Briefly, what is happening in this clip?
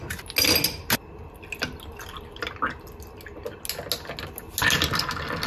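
Kitchen glassware being handled on a countertop.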